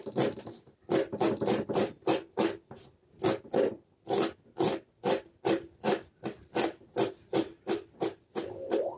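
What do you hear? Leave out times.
Kitchen knife chopping fresh dill on a cutting board.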